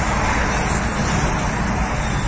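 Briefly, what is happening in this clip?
Steady road and engine noise heard inside a moving car, with a low steady hum.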